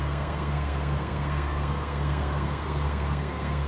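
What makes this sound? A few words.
diesel engine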